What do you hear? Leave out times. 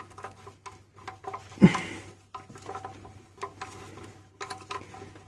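Socket wrench turning an oil-pan drain plug in short strokes.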